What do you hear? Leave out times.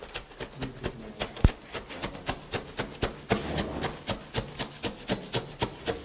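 Granular bonsai substrate being worked into the root ball of a potted tree.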